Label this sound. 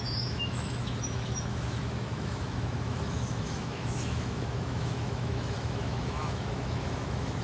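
bird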